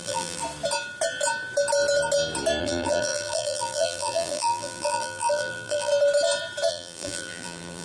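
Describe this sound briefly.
A bell on one of the cattle clinks irregularly all through, as the animal moves and feeds.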